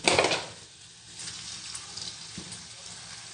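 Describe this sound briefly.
Bottle gourd (lauki) kofta balls sizzling as they deep-fry in hot oil in a steel kadhai.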